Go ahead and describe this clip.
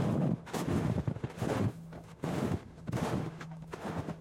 Sound effects > Human sounds and actions
footsteps snow 1
footsteps on snow recorded with zoom h6